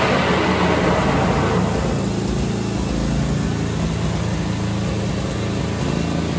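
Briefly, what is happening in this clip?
The 17 hp two-cylinder Kawasaki gasoline engine of a 1999 John Deere LX277 lawn tractor running steadily at high throttle while the tractor drives.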